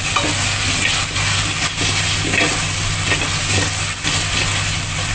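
Onion, garlic and ginger paste sizzling in hot mustard oil in a metal kadhai as it browns, with a steady sizzle and a metal spoon stirring and scraping the pan now and then.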